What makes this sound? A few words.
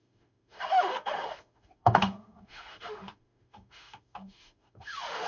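stamp cleaning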